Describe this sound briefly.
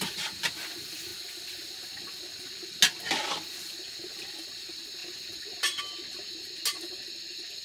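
Leafy greens sizzling in a wok over a wood fire, a steady hiss.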